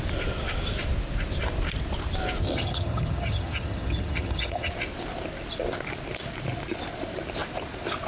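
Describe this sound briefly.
A person chewing and biting food close to the microphone: wet mouth clicks and crunches at irregular moments, from eating minced shrimp larb with fresh, crisp kradon leaves.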